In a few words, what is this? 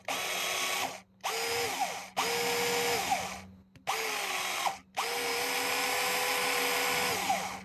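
cordless drill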